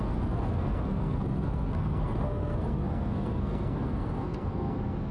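Steady road and wind rumble of cars driving side by side at road speed, heard from inside a moving car.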